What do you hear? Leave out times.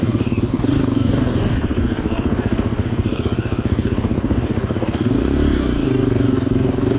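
Dirt bike engine running under load while riding up a dirt hill trail, its pitch rising and falling with the throttle.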